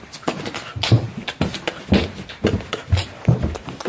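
Footsteps walking across a floor, about two steps a second, picked up by a hand-held phone.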